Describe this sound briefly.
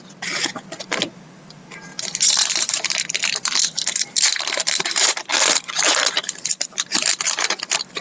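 Foil wrapper of a 12-13 Upper Deck Black Diamond hockey card pack crinkling and tearing as it is opened by hand. A few scattered crackles come first.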